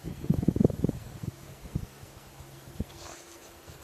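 Low rumbling bursts on the camera microphone, strongest in the first second and a half, then a couple of single thumps, over a faint steady hum.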